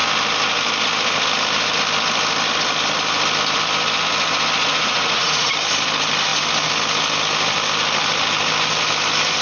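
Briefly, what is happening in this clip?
Diesel engine of an Atlas Copco ROC 642HP crawler drill rig running steadily as the rig moves on its tracks, with a steady high whine over the engine sound.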